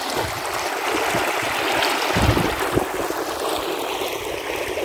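Steady rush of floodwater running across waterlogged paddy fields, with a couple of low bumps of wind on the microphone about two and a half and three seconds in.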